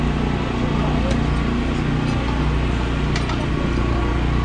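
Indistinct voices of people milling about an open-air market, over a steady low rumble.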